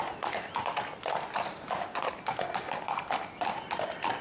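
Hooves of two ridden horses clip-clopping on a tarmac road: an uneven run of sharp clops, several a second.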